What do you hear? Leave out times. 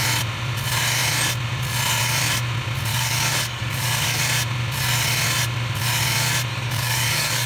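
A wood lathe turning a maple column while a hand-held turning tool cuts along it to rough it into a cylinder.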